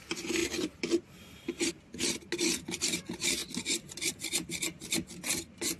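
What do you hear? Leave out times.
Knife blade scraping a large block of soft white shale stone in repeated rasping strokes, shaving off flakes and powder.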